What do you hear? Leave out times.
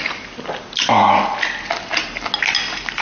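Close-up eating sounds: a man slurping and chewing stewed cow hoof and rice, with wooden chopsticks clicking against a ceramic bowl.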